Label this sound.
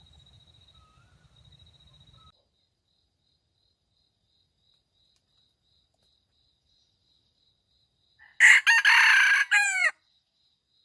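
rooster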